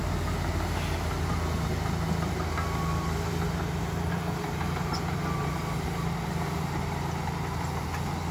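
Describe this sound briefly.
LiuGong B160C crawler bulldozer's diesel engine running steadily while it works, a deep continuous hum.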